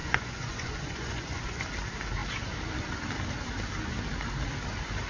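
Steady background noise with faint scattered ticks, and one sharp click a little under half a second in.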